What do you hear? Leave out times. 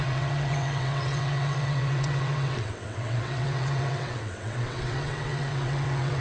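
Gas leaf blower engine running steadily.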